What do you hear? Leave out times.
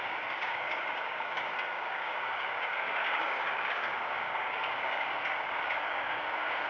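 Steady riding noise from a motorcycle on the move: the bike's engine, tyre roar and wind on the camera's microphone. A truck's engine is running close ahead.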